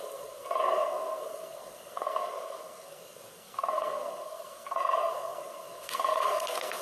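Fallow buck groaning in the rut: a series of six short, belching calls about one every second and a half. A few sharp clicks come about six seconds in.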